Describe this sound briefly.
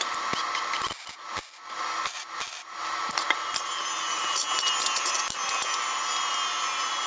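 MIG welder tack-welding 1.5-inch square steel tubing: a dense sizzling crackle in runs, broken by short pauses, with steel tubing being moved and set in place between tacks.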